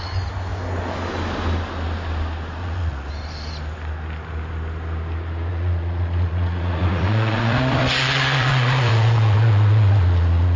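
Toyota Celica GT-Four ST205's turbocharged 3S-GTE four-cylinder accelerating in a drive-by: the engine note climbs in pitch and grows louder, with a rush of noise as the car passes about eight seconds in, and the pitch drops at the very end as it pulls away.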